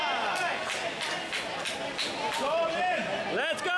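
Spectators and coaches shouting and yelling during a taekwondo sparring exchange, over a run of sharp smacks a few tenths of a second apart, with a rising yell near the end.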